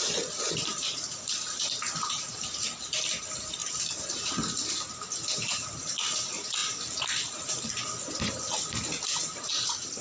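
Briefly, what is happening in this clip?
Close-up wet chewing and mouth smacks of rice being eaten by hand, mixed with the squish of rice being kneaded by fingers on a steel plate. The sound is a continuous patter of many small, sharp, wet clicks.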